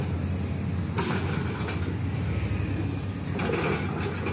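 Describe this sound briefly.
LiuGong 922D tracked excavator's diesel engine running steadily under load as it digs, with several spells of louder clatter and scraping from the machine and its bucket working the soil.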